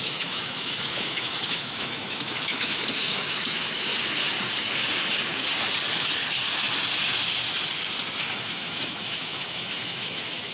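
Miniature horse's hooves and the wheels of its two-wheeled cart crunching over gravel, a steady hiss with faint ticks that swells as they pass close about halfway through, then fades.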